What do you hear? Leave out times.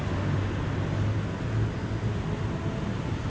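Steady road traffic noise from vehicles passing on a busy city street.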